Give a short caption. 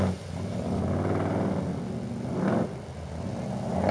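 Lifted pickup truck's engine revving in repeated surges as it churns through deep mud.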